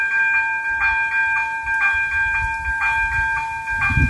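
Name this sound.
crossing bell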